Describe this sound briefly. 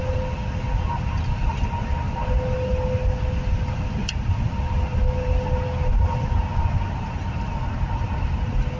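Road noise inside a vehicle moving at highway speed: a steady low rumble of tyres and wind through the window glass, with a faint steady whine running under it.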